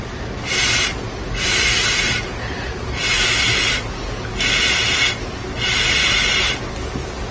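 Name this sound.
blowing through straw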